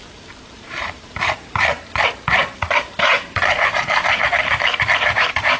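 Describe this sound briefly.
Meringue being beaten by hand in a glass bowl. A few separate strokes come first.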